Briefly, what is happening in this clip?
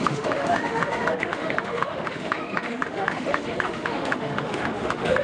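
Footsteps of a large pack of runners on tarmac, a dense run of footfalls going past as the field sets off from a mass start, with voices of runners and spectators talking and shouting throughout.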